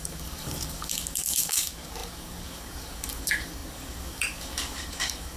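Cooked snow crab legs being broken apart and the meat pulled from the shell: scattered sharp cracks and clicks with wet squishing, the loudest cluster about one and a half seconds in.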